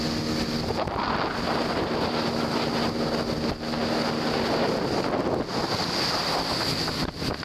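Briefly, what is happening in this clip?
Motorboat engine running steadily at cruising speed, with water rushing along the hull and wind on the microphone swelling now and then.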